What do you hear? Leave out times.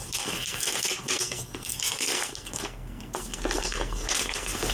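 Clear plastic packaging bag around a tablet case crinkling and rustling as it is handled and turned over, in irregular crackly rustles.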